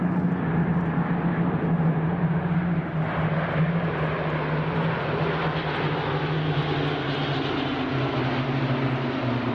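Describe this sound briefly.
A mixed formation of Red Arrows BAE Hawk jets and Merlin-engined Spitfires and Hurricanes flying past together: a steady drone of piston engines and jet noise.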